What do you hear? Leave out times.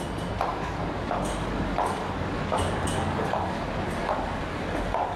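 Footsteps of hard-soled shoes walking down a staircase.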